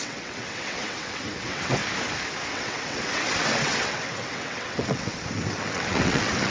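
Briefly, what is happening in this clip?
Heavy thunderstorm downpour: dense rain pouring steadily, with a few short sharp cracks.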